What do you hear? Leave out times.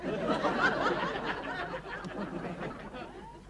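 Studio audience laughing.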